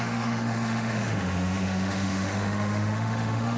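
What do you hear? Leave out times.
Heavy diesel truck engines under full load pulling a weight-transfer sled, the revs sagging slowly as the sled's weight builds.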